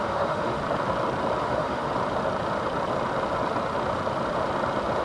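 Steady background hum and hiss with no distinct events.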